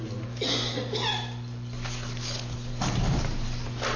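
Steady electrical hum from the courtroom audio system, broken by a brief rustle about a second in and a louder bump about three seconds in.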